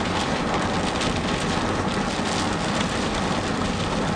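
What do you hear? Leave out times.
Rain pelting the windshield and roof of a moving car: a steady, dense patter of drops over a constant low road and engine noise.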